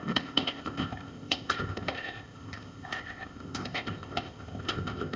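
Metal spoon stirring liquid in a glass bowl, clinking and scraping against the glass in quick, irregular taps.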